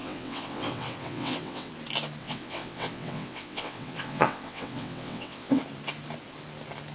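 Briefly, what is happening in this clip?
A small child biting and chewing raw vegetable sticks: soft, irregular crunches, faint.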